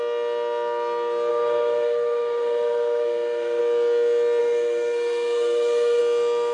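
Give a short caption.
ACA Hurricane 130 MKII rotating siren sounding its steady alert tone.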